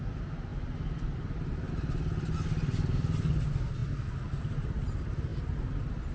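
City road traffic: cars and motorcycles passing close by with a steady engine rumble and tyre noise, growing louder about two and a half seconds in as a vehicle goes past.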